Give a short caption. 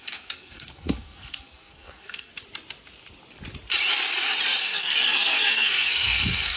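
Power drill with a mixing paddle churning a bucket of grey mortar.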